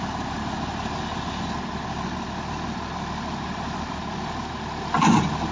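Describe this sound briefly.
Heavy diesel engines of a stuck crane truck and a SANY SY205C excavator idling steadily.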